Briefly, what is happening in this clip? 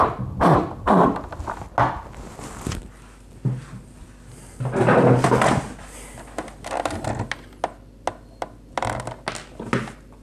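Hollow plastic toy body being handled and knocked on a wooden table.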